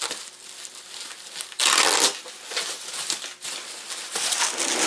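Bubble wrap rustling and crinkling under hands, with one loud half-second rip about two seconds in as packing tape is peeled off the wrap.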